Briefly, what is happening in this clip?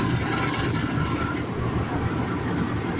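Two GE CC201 diesel-electric locomotives running under power as they pull a passenger train away from a station stop, a steady low engine drone. Sharp clicks come now and then from the wheels on the track.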